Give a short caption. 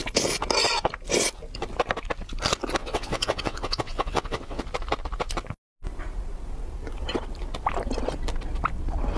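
Close-miked eating sounds: wet chewing and slurping of enoki mushrooms and crab sticks in chili sauce, with many small smacking clicks.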